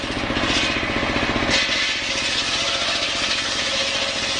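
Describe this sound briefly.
Homemade circular saw bench running steadily, its large blade ripping a coconut log lengthwise.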